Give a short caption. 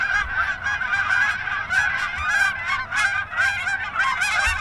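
A flock of geese honking overhead.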